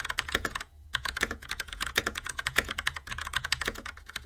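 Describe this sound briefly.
Fast, continuous typing on a Rapoo V500 mechanical keyboard with Kailh Yellow linear switches, rapid keystroke clacks broken by a few brief pauses. The keystrokes sound uneven from key to key, which the reviewer puts down to the switches' inconsistent spring weighting.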